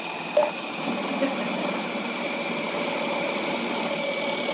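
Electric food processor motor running steadily with a constant whine while it shreds cabbage fed down its chute. There is a single knock about half a second in.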